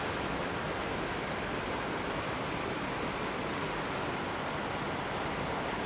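Built-in blower fan of an airblown inflatable running steadily, a constant whooshing hum of air as it fills the ghost.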